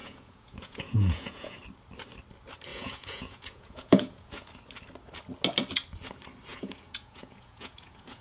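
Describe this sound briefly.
Close-up eating sounds of pho: a person chewing, with scattered small wet clicks throughout.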